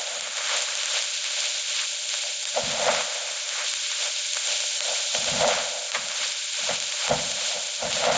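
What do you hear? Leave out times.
Choux paste being stirred and pressed against a hot stainless steel saucepan with a silicone spatula while it cooks and dries out, the stage right after the flour goes in. There is a steady sizzling hiss.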